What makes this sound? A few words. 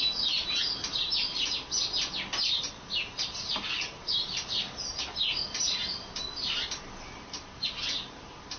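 bird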